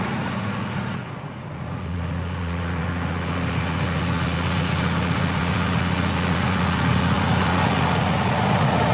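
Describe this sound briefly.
Diesel engine of a Kenworth logging truck, loaded with logs, pulling away and accelerating.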